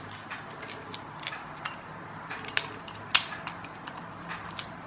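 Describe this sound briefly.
Small screwdrivers working at the plastic gearbox housing of a toy RC car: irregular light clicks and scrapes of metal tool tips on plastic as it is pried and unscrewed.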